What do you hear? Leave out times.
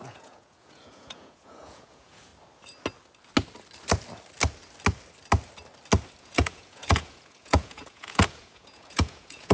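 Repeated chopping into a tree with a hand-held blade.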